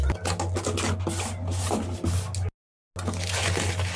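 Cardboard shipping box being opened by hand: a run of quick scrapes, taps and cardboard handling, then, after the sound cuts out briefly about two-thirds of the way in, crumpled kraft-paper packing rustling as it is pulled out.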